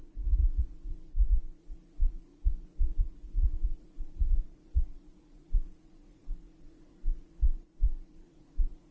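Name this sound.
drone and thumps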